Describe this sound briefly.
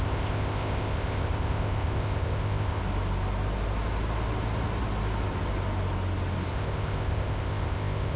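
Cessna 152's four-cylinder engine and propeller throttled back for landing, heard inside the cabin as a steady low drone with airflow noise through the flare and rollout.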